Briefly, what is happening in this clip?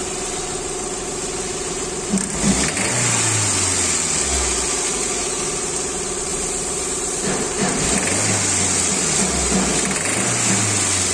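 Car engine idling steadily. It is an engine with a blown head gasket, pushing gas bubbles into the coolant.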